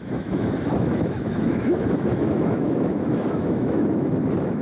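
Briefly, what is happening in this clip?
Wind buffeting the microphone in a steady rumbling noise, over an off-road 4x4 running in the mud in the background.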